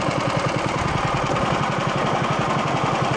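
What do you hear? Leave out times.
Small single-cylinder gasoline mud motor engine running steadily, pushing the boat along.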